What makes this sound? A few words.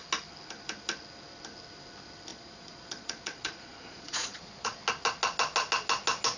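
jewellery tools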